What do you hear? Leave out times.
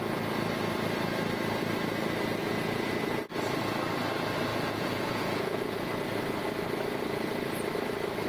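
Helicopter engine and rotor noise heard from inside the cabin: a steady drone with a faint constant whine.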